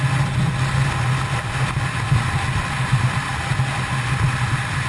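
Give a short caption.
Kawasaki ZX-10R's inline-four engine running steadily at freeway cruising speed, holding an even note, with wind rushing over the bike-mounted microphone.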